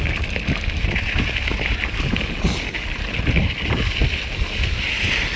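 Wind buffeting the microphone over the low rumble of a mountain bike rolling down a rough dirt trail, with frequent short knocks and rattles as it jolts over bumps and stones.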